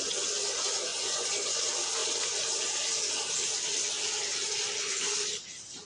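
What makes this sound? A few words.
rushing noise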